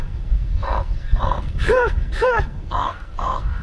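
Raven calling repeatedly: a run of about seven short caws, some lower and some higher in pitch.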